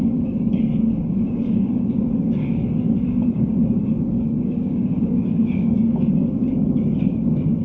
Isle of Islay, UK - wind in the wires
A pair of contact mics (to Olympus LS 14) secured to the fence line of Gruinart Reserve on a late May evening.